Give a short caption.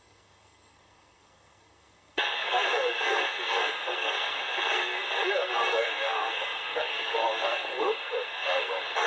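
A UK FM CB radio's loudspeaker receiving a mobile station's transmission.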